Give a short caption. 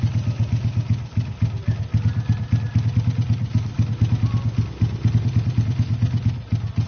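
Yamaha Vega ZR four-stroke single-cylinder engine running through a custom aftermarket exhaust.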